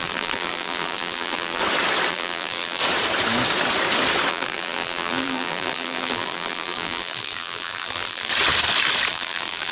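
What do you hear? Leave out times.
Water running and splashing over rocks in a small mountain stream, with a jet from a plastic spring pipe pouring onto the stones.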